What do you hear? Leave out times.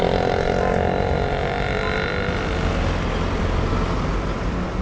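City street traffic: a steady rumble and hiss of motor vehicles on a wet road.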